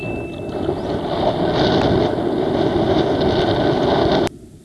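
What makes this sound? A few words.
wind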